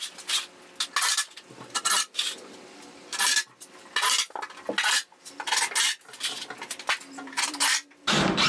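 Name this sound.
cordless drill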